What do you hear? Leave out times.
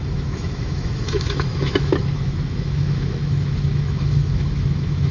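A metal ladle tipping hot wood embers onto a metal pot lid for dum cooking.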